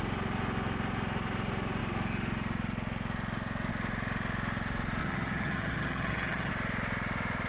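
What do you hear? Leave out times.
A few clicks.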